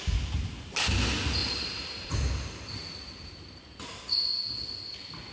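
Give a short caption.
Badminton rally on a wooden court: sharp racket hits and thudding footfalls, about six in all.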